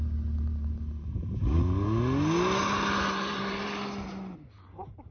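2021 Can-Am Maverick X3 Max turbo UTV engine: a steady low drone, then about a second and a half in the revs climb over about a second and hold high under hard acceleration, with a loud rushing hiss on top. The sound cuts off suddenly near the end, leaving a faint hum.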